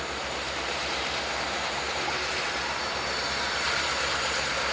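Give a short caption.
Diesel road-switcher locomotives running at low speed, the low engine hum growing louder as they come closer.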